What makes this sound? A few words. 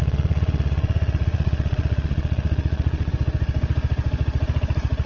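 motorcycle engine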